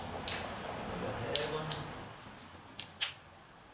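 Thin kite tissue paper rustling as it is smoothed by hand on a cutting mat, with about five sharp clicks and taps, the loudest about one and a half seconds in, as a clear plastic ruler is set down on the paper.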